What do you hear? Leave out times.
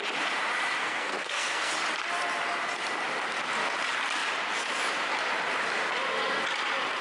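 Rink noise from a children's ice hockey game in play: skates scraping and carving the ice, a steady rushing din, and a thin steady high tone, with a few faint clicks of sticks and puck.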